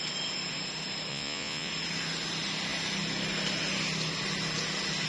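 Steady engine drone with a low hum, growing louder over the last few seconds.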